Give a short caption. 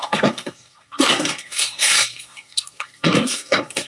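Foil wrappers of Intrigue basketball card packs crinkling and tearing as packs are handled and opened, with cards shuffled in the hand. Irregular crackling in clusters, with a few sharper snaps.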